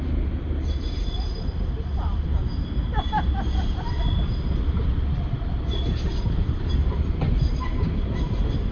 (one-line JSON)
{"title": "cologne, ubierring, ampel + strassenbahn - koeln, sued, ubierring, strassenbahnen", "description": "zwei strassenbahnen, morgens\nsoundmap nrw:", "latitude": "50.92", "longitude": "6.97", "altitude": "52", "timezone": "GMT+1"}